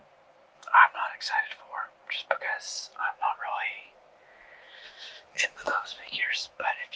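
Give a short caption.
Whispered speech coming in short phrases, thin-sounding with the low end cut away.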